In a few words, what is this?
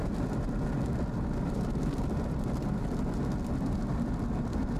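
wind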